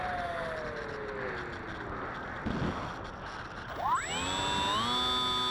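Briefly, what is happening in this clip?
Electric motor and propeller of a Bixler 3 model plane, heard from on board.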